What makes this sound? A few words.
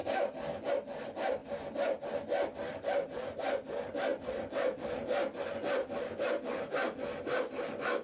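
hand saw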